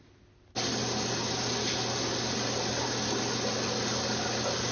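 Bathroom sink tap running in a steady, even stream, turned on suddenly about a second in, for hand washing.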